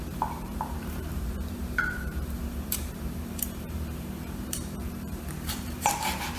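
Steel knife and fork cutting grilled sausage on a plastic cutting board: faint scattered clicks and scrapes, with a few short metallic clinks and a small cluster of clicks about six seconds in.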